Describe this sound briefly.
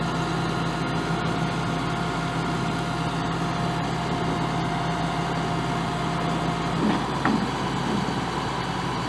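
The Caterpillar 3116 six-cylinder diesel of a 1995 Chevrolet Kodiak truck idling steadily.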